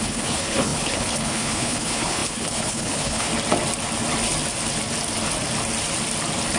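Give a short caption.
Chicken pieces deep-frying in a wok of hot oil, a steady sizzle as they are fried until dry. A few short knocks of a metal ladle against the wok.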